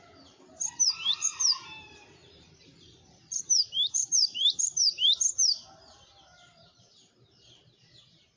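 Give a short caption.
Cinereous tit (gelatik batu) singing.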